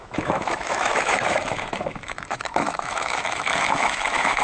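Cardboard box flaps being opened and a plastic bag crinkling and rustling as a shark-fin antenna is unwrapped, with a couple of sharper taps, one at the start and one about two and a half seconds in.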